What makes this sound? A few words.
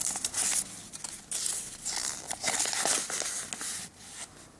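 paper leaflet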